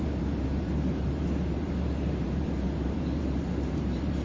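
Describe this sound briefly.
Steady low rumble of an airliner cabin as the plane taxis, heard from a window seat.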